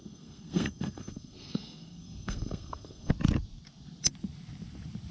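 Handling noise from a baitcasting rod and reel during a cast and retrieve: scattered clicks, light knocks and scrapes, with a sharp click about four seconds in, over a low rumble of wind on the microphone.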